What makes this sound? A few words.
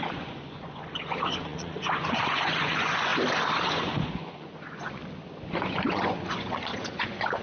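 water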